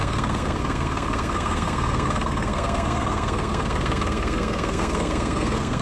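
Tractor's diesel engine running steadily with a fast, even knocking beat and a steady whine above it.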